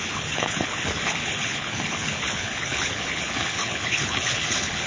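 Steady rush of running water, with a couple of faint clicks about half a second in.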